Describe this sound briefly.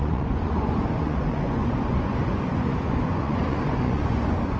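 City road traffic: cars passing on the street, a continuous rumble of engines and tyres that swells as vehicles go by.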